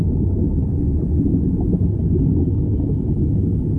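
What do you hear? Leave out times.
Steady, loud, muffled underwater rumble of water and streaming air bubbles, picked up through a submerged camera's waterproof housing.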